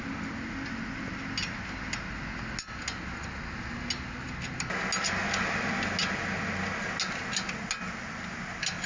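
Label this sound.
wrench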